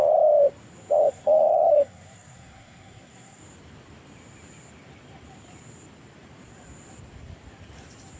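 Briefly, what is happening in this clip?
Spotted doves cooing.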